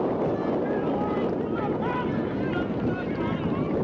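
Wind buffeting the microphone in a steady, loud rumble, with faint distant voices calling out now and then.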